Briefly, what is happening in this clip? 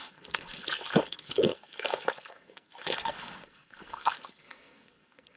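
Shallow water splashing and sloshing as a hand handles a small trout at the water's edge.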